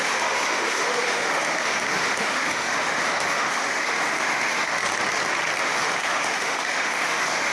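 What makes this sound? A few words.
applause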